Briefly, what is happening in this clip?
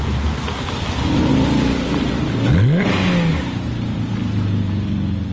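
Sports-car engines passing one after another on a wet street, among them a Porsche 991 GT3, a Mercedes SLS AMG and a Porsche 991 GT3 RS, with tyre hiss from the wet road.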